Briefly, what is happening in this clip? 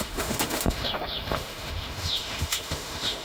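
A metal fire shovel scraping and knocking against stone and ash while embers are raked in an open hearth, giving a few scattered sharp knocks.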